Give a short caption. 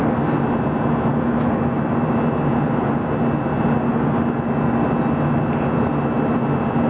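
Airliner cabin noise in an Airbus A320-214 in flight: the steady, unchanging drone of its CFM56 turbofan engines and the airflow, with a low hum and a faint high whine running under it.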